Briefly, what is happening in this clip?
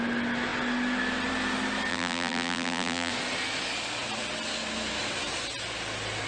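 Orion VII CNG city bus pulling away from the curb, with a whine that climbs steadily in pitch as it picks up speed, over street traffic.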